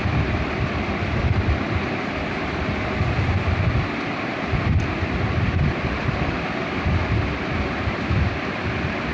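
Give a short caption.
Steady hiss with irregular low rumbling, like air buffeting the microphone.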